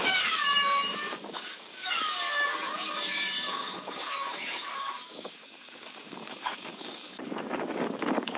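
Angle grinder working the edge of a sheet-steel box, its high whine dipping in pitch again and again as the disc bites into the metal, stopping about five seconds in. Near the end, scraping and knocking as the metal box is moved about.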